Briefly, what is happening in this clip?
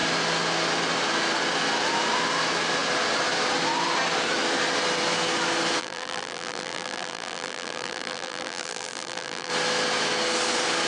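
New York City Subway R68A trains in an underground station: a loud, steady rumble and hiss of steel wheels on rail.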